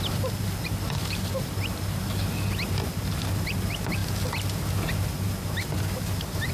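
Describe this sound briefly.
Chukar partridge chicks peeping: repeated short, high, falling cheeps, over a steady low hum.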